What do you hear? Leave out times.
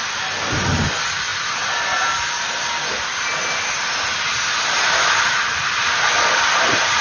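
Steady background hiss of room noise, with a few soft low knocks now and then.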